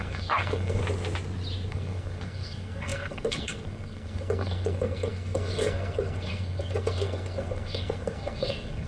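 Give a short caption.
Cockatiels pecking wheat grains from a china saucer: quiet, irregular beak clicks on the grain and plate, with two sharper, louder taps.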